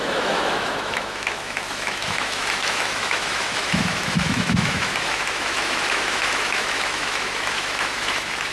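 Concert-hall audience applauding a stand-up comedian's punchline: dense clapping that swells in at the start and thins out toward the end, with a few dull low thuds about three and a half to four and a half seconds in.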